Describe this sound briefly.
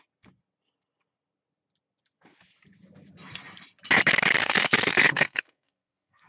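A pair of dice shaken and rolled.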